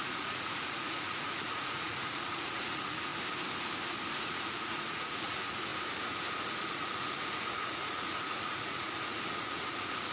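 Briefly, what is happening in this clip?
LMW LDAZ finisher draw frame in a spinning mill, running steadily: an even mechanical rush with a constant high-pitched whine that neither changes nor stops.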